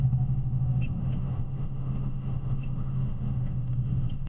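Jeep driving on a dirt trail, heard through a camera mounted beside its front wheel: a steady low engine and drivetrain drone with tyre noise. It cuts off abruptly near the end.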